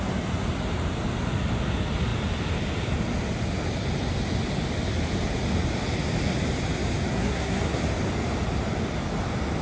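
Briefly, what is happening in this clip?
Rough sea surf breaking and washing up a sandy beach, a steady continuous roar of waves.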